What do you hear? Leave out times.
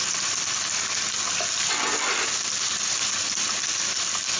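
Thin slices of frozen minced-meat shawarma sizzling in a little hot oil in a pan.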